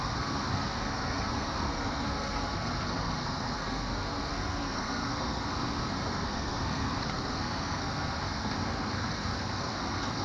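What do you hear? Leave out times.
Steady room noise with no clear source.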